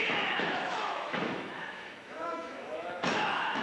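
Thuds on a wrestling ring's mat: three impacts, about half a second in, just over a second in and just after three seconds, the last two heaviest, as a wrestler hits and stomps her downed opponent. Spectators shout over them.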